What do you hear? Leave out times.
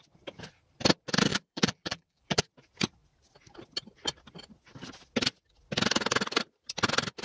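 A small hand-held blade tool scraping the edges of the round cut-outs in a machined metal turner's cube, in short irregular strokes with brief pauses between them.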